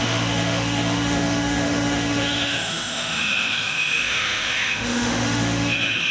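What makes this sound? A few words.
bench grinder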